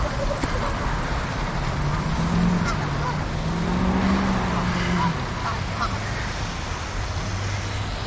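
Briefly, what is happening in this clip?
Wind and riding noise from a bicycle moving along a snowy path, a steady rushing rumble.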